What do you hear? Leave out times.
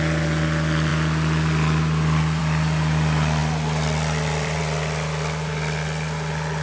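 Sonalika GardenTrac mini tractor's diesel engine running steadily under load while pulling a rotary tiller through wet paddy mud.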